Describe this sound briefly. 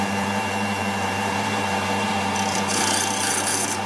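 A turning gouge cutting into a large spinning wooden blank on a Burt wood lathe. It makes a continuous, rough, rasping cutting noise, peppered with irregular ticks as the shavings fly off.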